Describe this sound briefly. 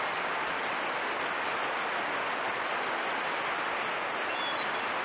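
Steady outdoor hiss with a few faint, short, high bird chirps.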